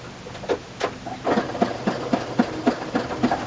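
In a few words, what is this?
sewing machine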